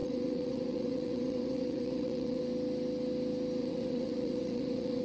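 Steady hum of a motor-driven water pump running at constant speed, with a heavy stream of water from a hose splashing onto a soaked rug.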